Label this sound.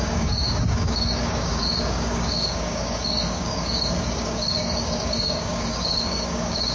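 cricket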